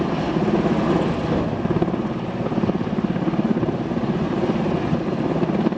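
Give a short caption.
Helicopter hovering overhead with its water bucket on a long line dipped in a pond, rotor and turbine running loud and steady while the bucket fills.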